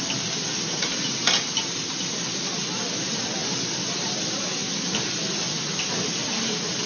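Chicken and vegetables sizzling steadily on a hot steel teppanyaki griddle while a metal spatula stirs and clinks on the plate, with one sharper clink about one and a half seconds in.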